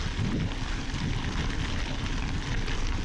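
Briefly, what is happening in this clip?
Mountain bike rolling along a gravel dirt road: steady crackling crunch of knobby tyres on loose gravel, with wind rumble on the microphone.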